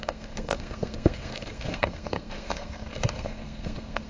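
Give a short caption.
Plastic baling straps being bent, slid and tucked by hand into a woven basket's edge: scattered, irregular light clicks and crinkles.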